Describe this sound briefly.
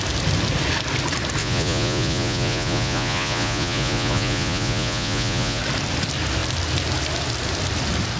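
Heavy rain pouring down steadily in a dense hiss.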